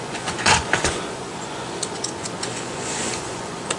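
A screwdriver and the plastic parts of a Roomba 500 robot vacuum being handled, clicking and tapping. Two sharper knocks come close together about a second in, then faint scattered ticks.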